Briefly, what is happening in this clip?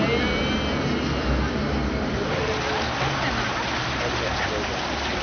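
Fountain water jets splashing steadily into the basin, with indistinct voices of people talking in the background.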